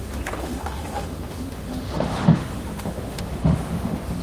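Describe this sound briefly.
Canoe paddle strokes in calm river water.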